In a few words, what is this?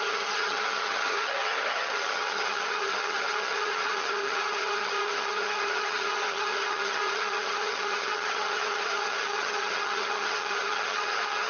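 CNC router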